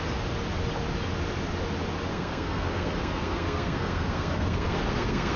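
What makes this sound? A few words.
wind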